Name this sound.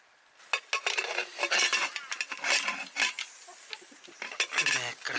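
pressure cooker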